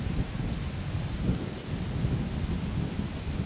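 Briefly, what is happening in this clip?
Wind gusting across the microphone: an uneven low rumble with a fainter steady hiss above it.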